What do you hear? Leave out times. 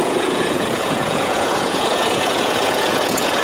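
Scania P360 truck's diesel engine idling steadily.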